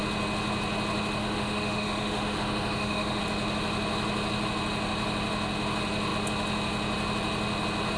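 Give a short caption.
Steady machine hum of a small electric motor or fan running.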